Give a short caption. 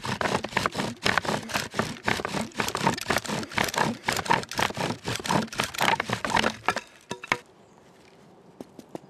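Bow drill: a wooden spindle grinding in a notch of a wooden fireboard, scraping with each quick, even back-and-forth bow stroke as the friction makes smoke on the way to an ember.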